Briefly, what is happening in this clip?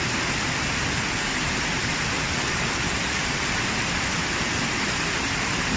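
Small waterfall pouring over rock ledges and splashing down the cascade below: a steady, unbroken rush of water.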